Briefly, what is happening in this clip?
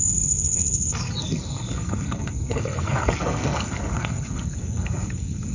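Kayak paddle strokes in calm water, the blade dipping and splashing irregularly, over a low rumble.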